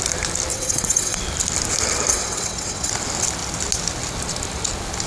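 Lit sparkler bomb (sparklers bundled in black tape) burning down ahead of detonation, a faint fizzing hiss with scattered small crackles and one sharper crack about three and a half seconds in.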